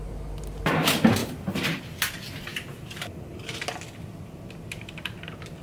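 Metal baking tray being pulled out of an oven: a run of clattering, scraping knocks for about three seconds, then a few lighter clicks.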